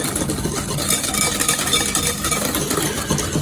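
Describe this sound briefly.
Wire whisk beating thin batter in a glass bowl: a fast, steady rattle of the wires against the glass.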